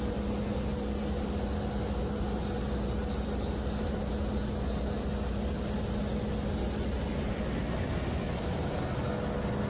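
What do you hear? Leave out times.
Fendt Ideal 9 combine harvester running while it picks up and threshes a barley swath.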